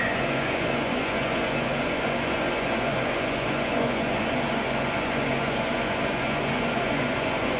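Steady whooshing noise with a faint low hum underneath, even in level throughout, like a fan or blower running.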